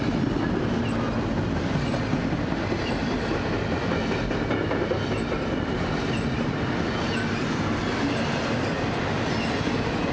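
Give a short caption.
Double-stack container well cars of a long freight train rolling past close by: a loud, steady rush of steel wheels on rail, with wheels clacking over the rail joints.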